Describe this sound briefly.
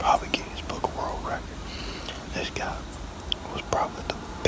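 A man whispering, in short hushed phrases with soft lip and mouth clicks.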